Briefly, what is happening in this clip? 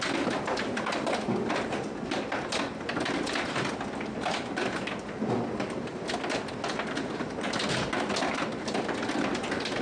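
Hailstorm with heavy rain: a dense, irregular clatter of hailstones striking hard surfaces over the steady hiss of rain.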